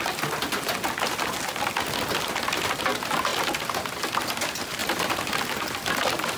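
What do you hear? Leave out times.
Hail falling hard: a dense, steady clatter of many small impacts as hailstones strike a wooden deck and the yard.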